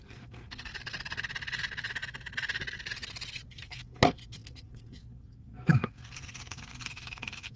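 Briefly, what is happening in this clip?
Knife blade scraping cosmoline and old finish off a wooden Lee Enfield rifle stock in repeated uneven strokes.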